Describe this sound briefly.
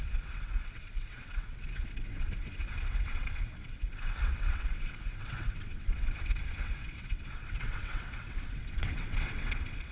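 Skis sliding and scraping over tracked snow during a downhill run, with wind buffeting the microphone as a low, uneven rumble.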